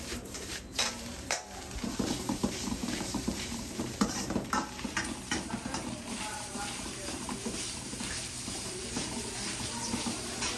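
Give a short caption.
Noodles sizzling in a hot wok while a long metal ladle scrapes and clanks against the steel pan, with many sharp ladle strikes throughout. A steady low hum runs underneath.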